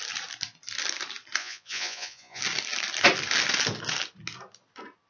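Clear plastic packaging bag crinkling and rustling in several bursts as it is handled and opened. It is loudest about three seconds in and thins to a few short rustles near the end.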